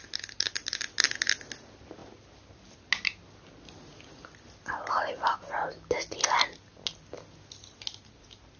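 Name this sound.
fingernail tapping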